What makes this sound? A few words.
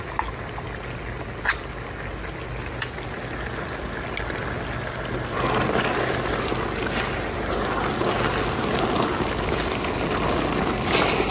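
cooking pot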